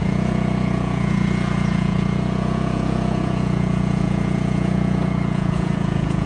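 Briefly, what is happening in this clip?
Small motorcycle engine running steadily under way, heard from on the bike.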